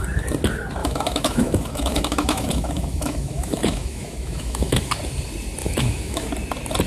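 A scooter rolling over street pavement, rattling with sharp clicks and knocks, the strongest about once a second, over a low, steady rolling rumble.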